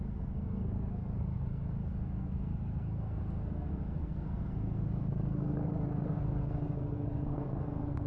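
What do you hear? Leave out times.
Convoy of heavy military trucks driving past, their engines running with a steady low drone and tyre noise.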